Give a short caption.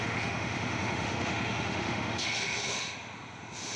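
Engine-driven homemade circular sawmill running steadily, its large toothed blade ripping a mahogany log lengthwise.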